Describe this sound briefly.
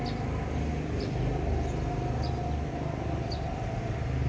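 Outdoor background sound.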